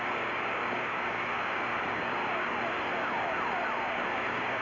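Practice emergency locator transmitter (ELT) signal received over the aircraft radio: a repeating falling tone sweep, about three or four sweeps a second, coming in about two seconds in and fading near the end. Under it runs a steady hiss of radio static and cabin noise.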